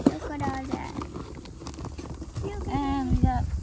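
Short wordless vocal exclamations, with light clicks and knocks from plastic items being handled.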